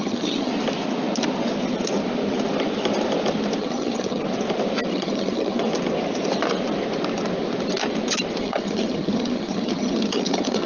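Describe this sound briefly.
Electrical tape being wrapped around a plastic waste pipe, and the pipe being handled.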